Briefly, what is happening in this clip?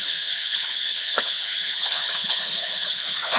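Steady, high-pitched drone of an insect chorus, cicada-like, holding an even level throughout.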